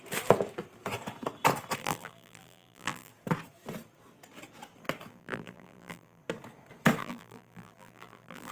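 Cardboard and plastic packaging being handled: an irregular string of short knocks, taps and rustles as a camera box's cardboard insert is lifted and plastic-bagged contents are moved.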